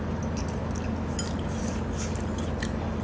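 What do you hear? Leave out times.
Close-miked eating sounds: chewing and biting, with short sharp clicks here and there. A steady low hum runs underneath.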